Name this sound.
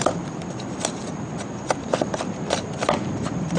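machete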